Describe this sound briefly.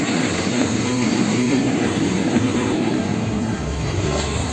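Heavy diesel fuel tanker trucks and road traffic: a loud, steady rumble of engines and tyres.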